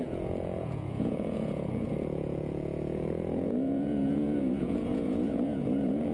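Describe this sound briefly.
Dirt bike engine heard from on board the bike, revving up and dropping back over and over as the throttle is opened and closed and gears are changed while riding.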